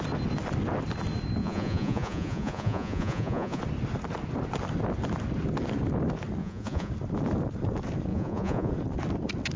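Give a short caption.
A horse galloping cross-country over grass, its hoofbeats heard close up through a rider's helmet camera, with wind rushing over the microphone.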